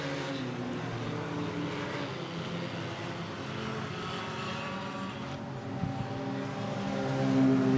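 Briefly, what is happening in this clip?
A field of enduro race cars running laps of an oval track, their engines rising and falling in pitch as they come through.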